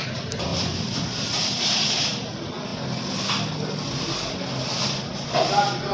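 Soft, uneven rustling of fabric being handled and pinned, with a single sharp click just after the start.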